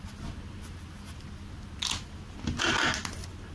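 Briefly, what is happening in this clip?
Felt-tip markers handled on a wooden table.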